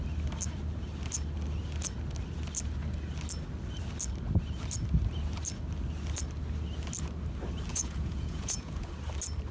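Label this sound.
fishing reel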